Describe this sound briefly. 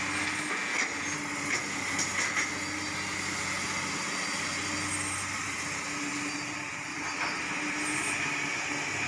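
Komatsu hydraulic excavator's diesel engine running steadily under working load, its note swelling and easing a little as the digging arm moves, with a few light knocks.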